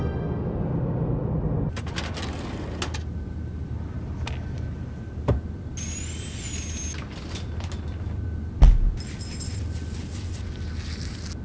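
Factory and warehouse machinery: a steady low hum with scattered clicks and clanks, a warbling high whine about five and a half seconds in, and a heavy thump about eight and a half seconds in.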